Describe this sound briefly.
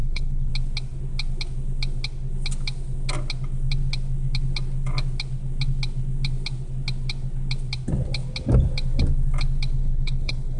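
Inside a parked, idling car.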